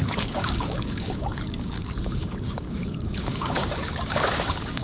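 Sea water sloshing and splashing close to the microphone, many small splashes over a steady low rumble.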